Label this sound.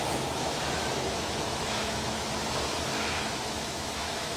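metro train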